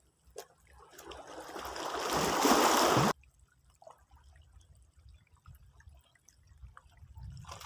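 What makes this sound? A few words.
water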